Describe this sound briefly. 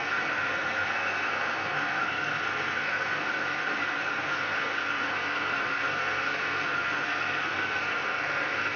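Metal lathe running steadily as a finishing tool bores out the bearing seat of an electric motor bearing housing, taking a 0.75 mm cut. A steady high whine sits over the even machine noise.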